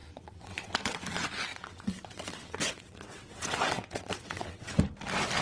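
Brown kraft wrapping paper crinkling and rustling as it is torn and pulled off a cardboard gift box, with a soft thump about five seconds in.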